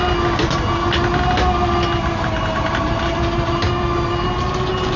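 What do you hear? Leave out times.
Motorhome slide-out mechanism running as the bedroom extension travels out: a steady motor whine over the low rumble of the idling engine, with a few sharp clicks along the way.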